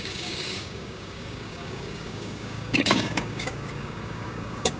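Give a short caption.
Steel utensils clinking.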